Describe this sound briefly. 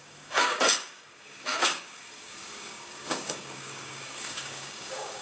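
A series of sharp clinks and knocks, some with a brief metallic ring.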